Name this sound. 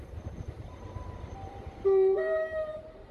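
train horn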